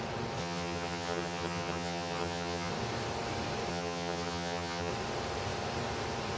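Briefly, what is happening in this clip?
Steady rumbling hiss with a faint steady hum and no distinct events.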